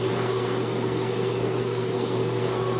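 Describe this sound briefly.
Airbrush hissing as it sprays paint.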